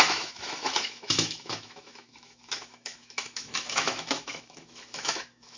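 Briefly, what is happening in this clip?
A cardboard-and-plastic blister pack for a Hot Wheels Monster Jam toy truck being torn open by hand: irregular tearing, crinkling of the clear plastic shell, and small clicks and knocks as it is pulled apart and handled on a table.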